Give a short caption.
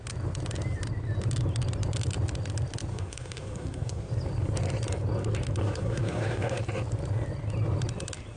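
Wood fire burning in a fireplace: logs crackling with many sharp pops over a steady low rumble of the flames.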